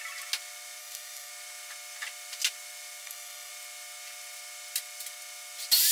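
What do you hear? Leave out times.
Workshop tool sounds.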